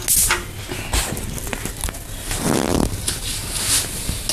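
Irregular light clicks and handling noise from a stainless steel gas cooktop being touched, with a short rasp about two and a half seconds in.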